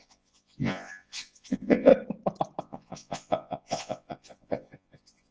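A man laughing: a quick breath, then a run of rapid laughing pulses that fades out near the end.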